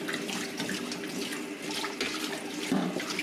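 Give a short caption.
Cold tap water running into a stainless-steel colander of freshly boiled brown shrimp in a steel kitchen sink, splashing over the shrimp and the metal as they are rinsed. A few sharp knocks sound through it.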